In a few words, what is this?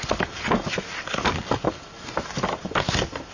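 paper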